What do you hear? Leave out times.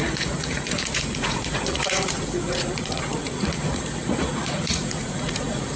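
Crinkling and rustling of a small plastic Shopkins blind-bag wrapper being handled and picked open by hand.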